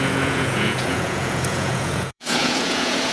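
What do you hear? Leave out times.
Road traffic ambience: a steady wash of vehicles running along a wide city road.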